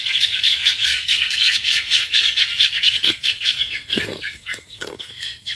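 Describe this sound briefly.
A dense chorus of green frogs calling in rapid, high-pitched pulses.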